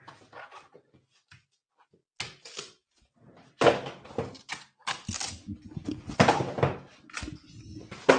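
A framed poster being lifted off a wall and handled: a string of irregular knocks, bumps and rustles, loudest a little before the middle and again past it. A short steady beep tone starts right at the end.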